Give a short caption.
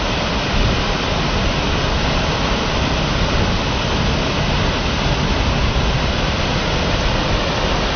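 Muddy floodwater rushing and pouring over a broken concrete ledge.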